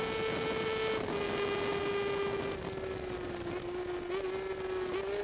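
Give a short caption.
Honda CBR sport bike's engine under way on a race track.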